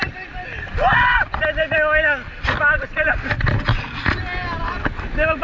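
Rafters yelling and whooping in drawn-out, wavering calls while shooting white-water rapids, over the steady rush and splash of the river against the inflatable raft.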